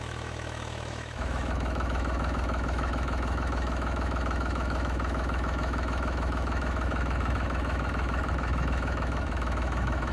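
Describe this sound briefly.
Tractor engine sound running and idling, laid over the toy footage in pieces.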